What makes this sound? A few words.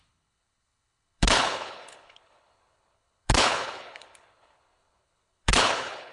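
pistol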